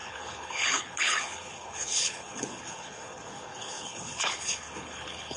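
Scattered scuffs and knocks, with one sharp click about four and a half seconds in, the loudest sound.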